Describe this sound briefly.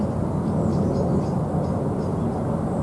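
Steady low rumble with scattered short bird calls over it.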